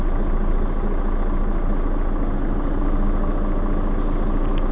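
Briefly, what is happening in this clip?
Mercedes-Benz Citaro Facelift city bus's rear-mounted engine idling steadily while the bus stands at a stop, with a few faint clicks now and then.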